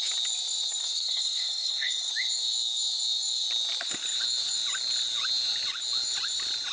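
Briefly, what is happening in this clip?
Night-time rainforest insect chorus.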